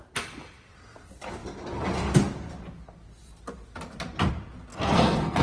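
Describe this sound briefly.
Samsung stainless French door refrigerator being handled.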